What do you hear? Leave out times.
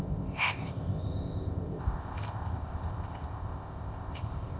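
Steady high-pitched chorus of insects such as crickets over a low rumble.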